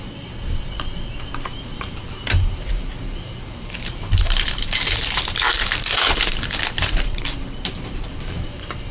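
The foil wrapper of a Topps Stadium Club Chrome baseball card pack being torn open and crinkled: a rustling, tearing burst starting about four seconds in and lasting about two seconds, with faint clicks around it.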